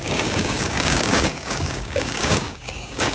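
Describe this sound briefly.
Clear plastic wrapping on a packaged fleece blanket crinkling and rustling as it is handled.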